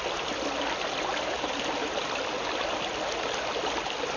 Annapolis, Subd. A, NS, Canada - Running stream swirling through a carpet of red autumn leaves